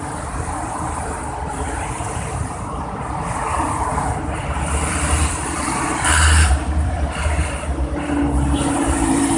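Street traffic heard from inside a vehicle: engines running with cars passing close by, growing louder, with a brief loud rush about six and a half seconds in as a vehicle goes past.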